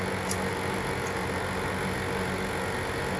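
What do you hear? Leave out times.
Steady low hum and hiss of background noise, with a few faint ticks.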